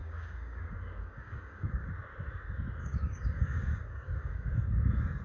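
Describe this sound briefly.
A steady background chorus of birds calling.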